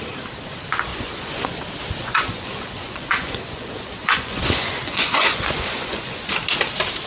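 Small plastic counting cubes being set down one at a time on a whiteboard: a series of faint, irregular clicks and taps, strongest about four and a half to five and a half seconds in.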